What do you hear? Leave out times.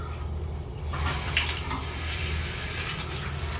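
Water running from a handheld shower head, spraying onto a cat's wet fur and a tiled floor.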